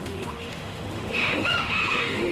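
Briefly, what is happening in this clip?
A flock of domestic ducks, mostly Muscovy ducks, giving a continuous chatter of low, wavering calls while they feed.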